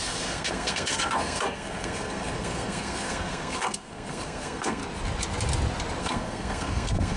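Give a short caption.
Screwdriver undoing the crosshead screws along the top of a Land Rover Defender's front panel: scattered small metallic clicks and ticks, some in quick runs.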